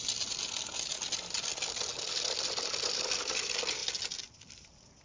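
Hurried footsteps crunching on a gravel path, a fast, dense crunching that stops about four seconds in.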